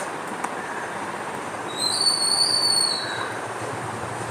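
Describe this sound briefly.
A steady background noise with two sharp clicks.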